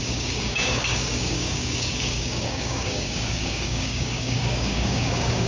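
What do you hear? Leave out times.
Buffet restaurant room ambience: a steady hum and hiss.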